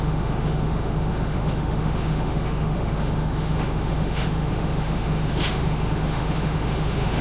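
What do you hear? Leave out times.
Scania OmniCity double-decker bus's diesel engine idling with a steady low hum, heard from inside the passenger saloon.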